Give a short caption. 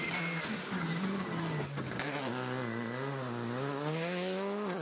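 Rally cars, Škoda Fabia R5s among them, passing one after another, their engines revving hard up and down through gear changes into and out of corners, with short tyre squeals.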